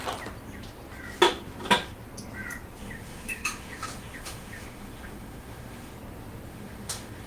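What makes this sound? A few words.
dishes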